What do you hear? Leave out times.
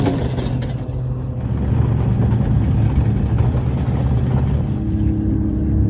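Anchor chain paying out through an electric anchor windlass.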